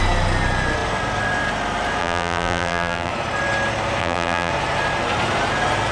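A truck-mounted Palfinger T-50 hooklift raising a loaded roll-off container, with the hydraulics whining over the truck's engine running under load. The whine dips in pitch just after the start and rises again near the end.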